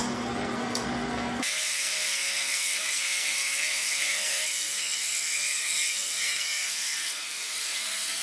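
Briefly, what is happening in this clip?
Angle grinder grinding a steel bar.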